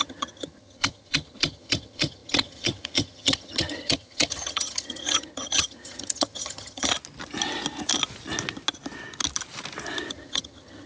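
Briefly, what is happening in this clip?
Hammer tapping a cold chisel into rock: sharp metallic clinks, some single and spaced.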